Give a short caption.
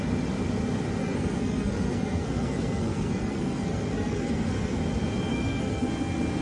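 Electric winch motor of a hitch-mounted carrier running steadily with a whine as the carrier pivots down.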